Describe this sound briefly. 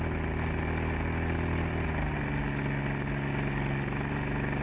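DLE-20, a 20 cc single-cylinder two-stroke gasoline engine, running in flight on an RC aerobatic plane, heard close up from a camera on the airframe. It runs at part throttle.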